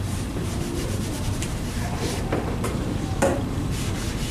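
Hand rubbing and blending charcoal into toned drawing paper, a faint rubbing in short repeated strokes. A single sharp tap about three and a half seconds in.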